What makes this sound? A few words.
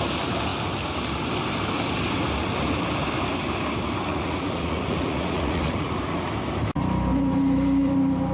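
concrete pump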